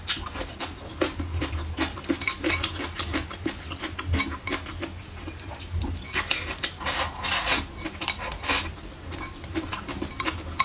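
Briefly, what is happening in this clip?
Chewing and eating of braised pork and rice, with wooden chopsticks repeatedly clicking and scraping against a ceramic bowl.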